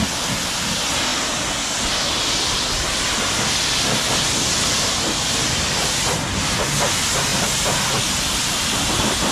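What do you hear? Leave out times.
Steady loud hiss of a pressure washer spraying water.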